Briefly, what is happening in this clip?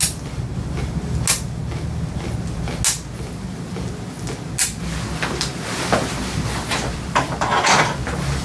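Hand-held dog nail clippers snipping a dog's toenails.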